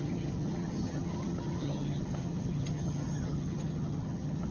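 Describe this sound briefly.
Passenger jet cabin noise on final approach and landing.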